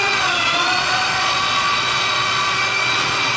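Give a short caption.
Electric plunge router running at full speed with a steady high whine.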